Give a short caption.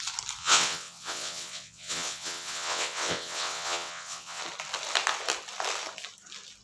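Brown paper and corrugated cardboard packaging crinkling and rustling as hands unwrap a bundle of plant stem cuttings.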